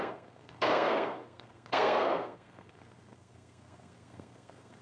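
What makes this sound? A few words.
gun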